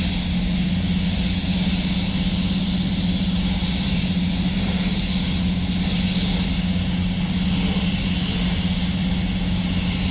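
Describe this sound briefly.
Hiss of a gravity-feed Beyond Nova spray gun spraying paint over the steady low hum of a spray booth's air system.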